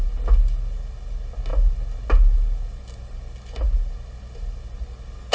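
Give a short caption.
Silicone rubber mould being handled and pulled apart on a metal sheet in a plastic tray: a series of uneven soft knocks and low thumps.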